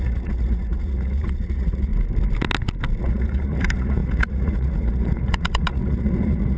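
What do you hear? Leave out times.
Steady low rumble of wind on the microphone of a camera on a moving mountain bike, mixed with tyres rolling on a gravel track.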